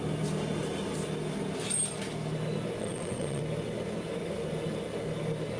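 Propane gas forge running steadily with a constant burner rush, with a few faint clicks of metal.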